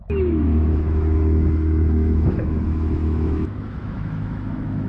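Outboard motor of a small aluminium dinghy running steadily underway. It drops to a lower level about three and a half seconds in.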